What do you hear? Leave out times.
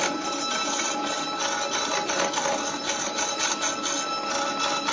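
Wood lathe running with a hand-held turning tool cutting into a large spinning wooden block: a rapid, steady scraping chatter over the machine's constant whine.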